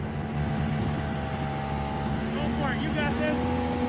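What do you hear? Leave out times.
Snowmobile engine running at a steady cruising speed, heard from aboard the sled, its pitch wavering slightly with the throttle.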